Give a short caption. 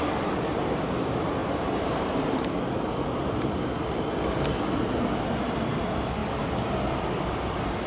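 MTR M-Train running into the station behind the platform screen doors: a steady rail rumble that grows slightly louder as the train draws alongside the platform.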